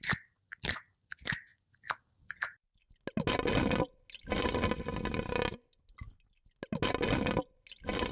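ASMR-style eating sounds: crisp crunches about every half second, like small bites into a firm green apple where a larva is boring in. From about three seconds in, there are four longer scraping, wet-sounding bursts of about a second each, with a faint hum running through them.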